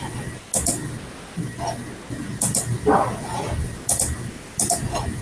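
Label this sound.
computer clicks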